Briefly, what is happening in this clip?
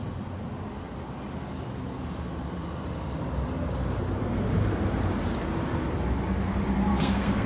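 Orion V diesel transit bus approaching and passing close by, its engine steadily growing louder.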